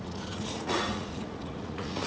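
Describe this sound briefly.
Someone biting into and chewing an aromatic duck pancake, with small clicks and light clinks of dishes, over a steady low hum.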